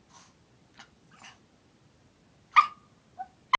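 Small dog vocalizing: a few faint breathy sounds, then a short loud bark-like yip nearly two and a half seconds in, followed by a brief small whine. A sharp click comes just before the end.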